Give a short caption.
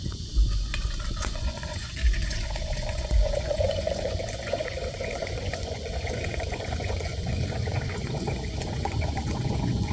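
Water poured in a steady stream from a bottle into a metal cooking pot, rising in pitch as the pot fills.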